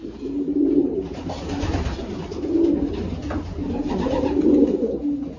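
Racing pigeons cooing, a run of low coos repeating every second or so.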